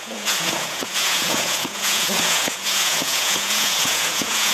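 Footsteps at a steady walking pace, about two a second, over a constant hiss, with a low hum that comes and goes.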